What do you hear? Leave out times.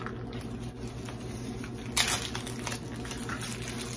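A whole onion being cut with a kitchen knife on a glass cutting board and its dry skin peeled off.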